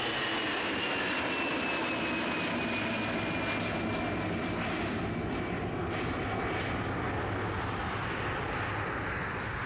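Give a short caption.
Airbus A320 jet engines at climb thrust just after takeoff, heard from below as the airliner climbs away.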